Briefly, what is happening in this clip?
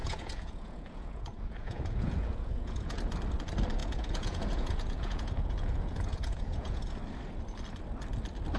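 Mountain bike riding a rough woodland trail: tyres crunching and rattling over the ground, the bike's chain and frame clattering, and the freehub ratchet ticking as it coasts, over a steady low rumble of wind on the microphone.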